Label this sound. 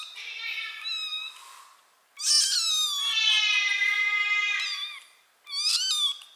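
kitten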